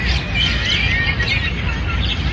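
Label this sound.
bird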